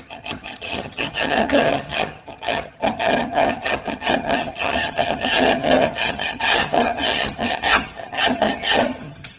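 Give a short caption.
Sharp wood chisel scraping paint off varnished hardwood door trim in rapid, short, rasping strokes, with a couple of brief pauses. The paint is coming away cleanly because it was laid straight over the old varnish without sanding.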